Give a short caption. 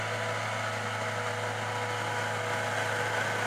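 Claas Jaguar 960 self-propelled forage harvester running under load as it chops standing triticale.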